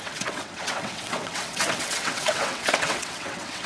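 Tennessee Walking Horses' hooves stepping and splashing in a shallow creek: irregular splashes and knocks, several to a second.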